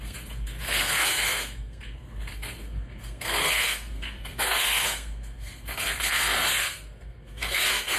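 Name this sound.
rubbing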